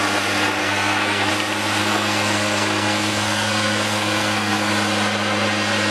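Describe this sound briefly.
Gas-powered backpack leaf blower running steadily at full throttle: a constant engine drone under a loud rush of air.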